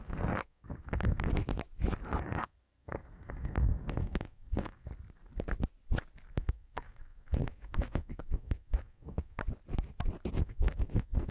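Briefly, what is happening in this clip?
Plastic syringes worked right at the microphones: a fast run of small plastic clicks and scratches from the plungers and barrels, broken by short pauses.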